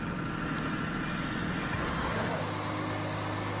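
Large engine of heavy offshore construction machinery running steadily with a deep hum. A little past halfway its note shifts and a lower tone grows stronger.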